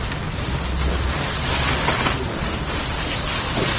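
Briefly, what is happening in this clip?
Thin plastic bag rustling and crinkling as it is handled close to the microphone.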